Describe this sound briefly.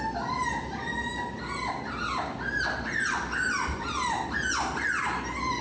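Jack Russell terrier whining over and over, a run of high cries that mostly slide downward with a few held notes, the distress of a dog left home alone.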